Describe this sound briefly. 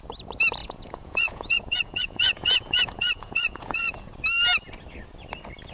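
Ospreys calling.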